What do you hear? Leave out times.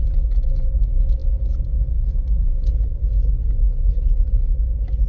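Car cabin noise while driving: a steady low rumble of engine and tyres on the road, with small scattered rattles and clicks.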